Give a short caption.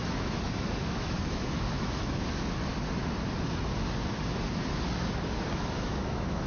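Fast mountain river rushing over rocks close by: a steady, unbroken wash of whitewater.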